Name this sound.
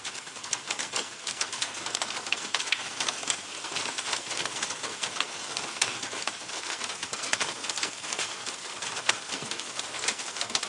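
rain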